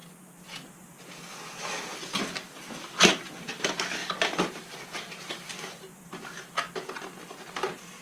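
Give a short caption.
Hands handling a small plastic 1:18-scale RC model truck: scattered light clicks and taps.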